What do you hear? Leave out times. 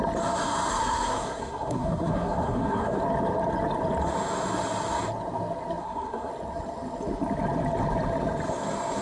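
Scuba diver breathing underwater through a regulator.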